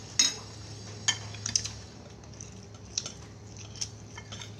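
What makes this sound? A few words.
spoon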